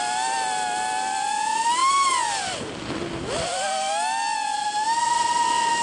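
FPV quadcopter's brushless motors whining, the pitch following the throttle: climbing to a peak about two seconds in, dropping sharply for about a second with a rush of air noise, then rising again, holding steady, and sinking near the end.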